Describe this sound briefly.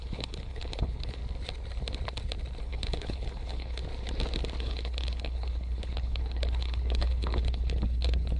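Motobecane Fantom Cross cyclocross bike rolling over a rough dirt and sandy trail: tyre noise with a constant run of small clicks and rattles as the bike jolts over bumps, under steady wind rumble on the bike-mounted microphone.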